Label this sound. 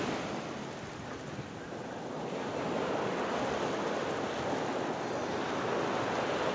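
ocean waves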